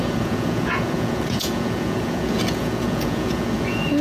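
Handling of a plastic jelly-candy packet: two sharp clicks close together about one and a half seconds in, with a fainter tick before them, over a steady low hum.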